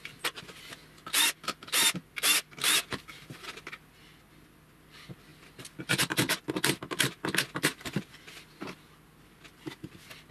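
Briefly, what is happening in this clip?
Laminated plywood parts scraped, rubbed and knocked together on a wooden workbench while a small table is fitted and assembled by hand, in several bursts of quick strokes with short pauses between.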